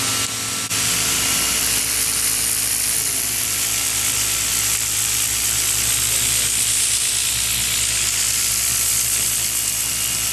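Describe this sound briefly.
Bosch AQT 35-12 electric pressure washer running, its motor and pump whining steadily under the hiss of the water jet on concrete.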